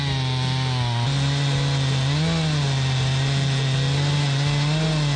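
Two-stroke Stihl MS 291 chainsaw, with a 20-inch bar and ordinary crosscut chain, running steadily under load in an Alaskan chainsaw mill as it rips a log lengthwise into a slab. Its engine note dips and recovers slightly as it works through the cut.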